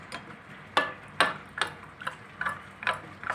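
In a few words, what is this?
spoon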